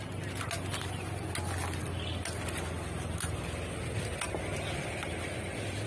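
A curved sickle blade chopping into a coconut held in the hand: six sharp strikes, roughly one a second.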